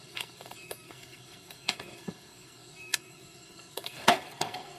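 Scattered light clicks and metallic taps of a tin of canned meat and a knife being handled on a camp table, the loudest a sharp knock about four seconds in.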